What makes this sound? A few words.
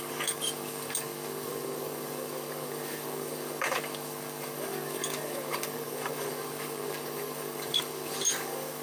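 carburettor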